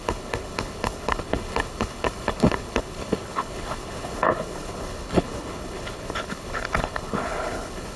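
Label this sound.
fishing reel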